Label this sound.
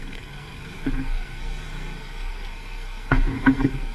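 rifle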